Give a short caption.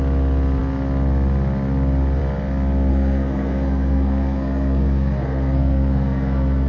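Ford Tri-Motor's radial engines and propellers running steadily in flight, heard from inside the cabin.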